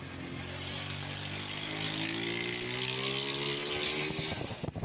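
Motorbike engine accelerating, its pitch rising steadily for a few seconds, then wind buffeting the microphone near the end.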